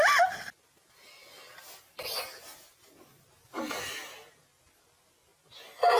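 A short, high-pitched cry that bends in pitch just after the start. Faint breathy sounds follow about two and four seconds in, and more high-pitched cries come near the end.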